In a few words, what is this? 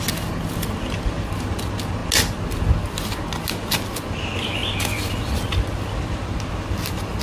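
handling noise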